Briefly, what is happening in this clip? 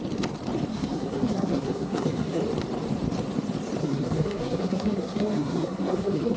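Dog sled moving along a snowy trail: a steady rushing of the runners over the snow mixed with wind on the microphone, with a few light clicks.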